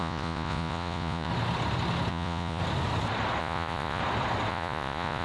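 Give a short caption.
Steady road traffic noise: vehicle engines and tyres on the road.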